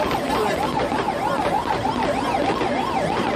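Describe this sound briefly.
Ambulance siren in fast yelp mode.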